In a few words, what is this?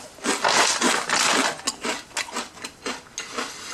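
potato chips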